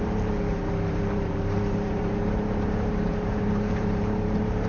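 Boat engine running at a steady speed while the boat motors along the creek, a constant drone with no change in pitch.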